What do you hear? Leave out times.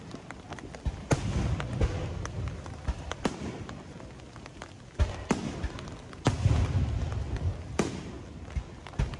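Aerial firework shells bursting overhead one after another.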